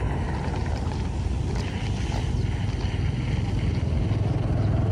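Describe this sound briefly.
Shallow floodwater sloshing and splashing as a bare foot stirs it over a clogged storm drain.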